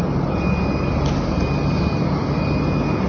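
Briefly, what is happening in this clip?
A steady low engine-like rumble.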